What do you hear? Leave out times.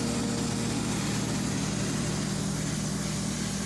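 Wet abrasive blasting of steel girders: a steady, loud hiss of grit and water jetting from the blast nozzle, over the steady drone of the trailer-mounted air compressor's engine.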